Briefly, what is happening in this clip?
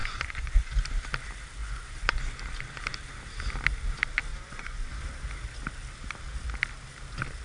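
Skis sliding over packed snow, with wind rumbling on the microphone in uneven gusts and scattered sharp clicks and knocks.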